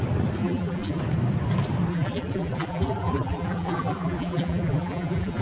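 Steady street noise with irregular clicking footsteps on pavement as a group walks, and faint voices in the background.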